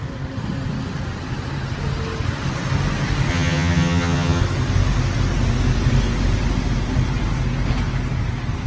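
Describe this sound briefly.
Street traffic: a steady low rumble of passing motor vehicles.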